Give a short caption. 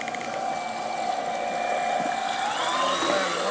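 Radio-controlled model pilot boat's motor whining.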